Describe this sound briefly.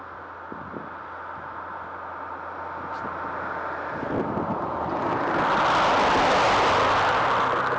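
A vehicle passing close by.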